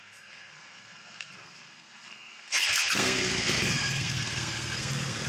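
BMW R 1250 GS HP's 1254 cc boxer twin, breathing through an aftermarket LeoVince carbon silencer, starting about three seconds in with a sudden burst as it fires, then running steadily at idle.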